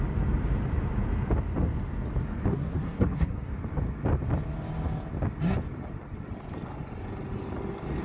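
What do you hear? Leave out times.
Car engines and tyre and road noise heard from inside a moving car on a highway, the engine pitch rising and falling a few times.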